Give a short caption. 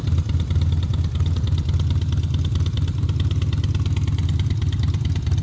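2017 Harley-Davidson Heritage Classic's Twin Cam 103 V-twin engine idling steadily.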